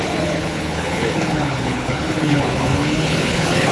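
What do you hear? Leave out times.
Motor vehicle engine revving up and down.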